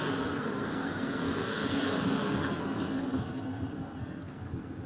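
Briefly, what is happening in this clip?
Intercity passenger train hauled by an EP07 electric locomotive rolling into the station. There is a steady noise of wheels on the rails with a low hum.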